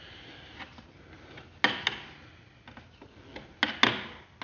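Flat-blade screwdriver prying weatherstripping out of a door jamb: light scraping, then sharp clicks and snaps, loudest in two close pairs about two seconds apart, as the stiff strip is worked loose.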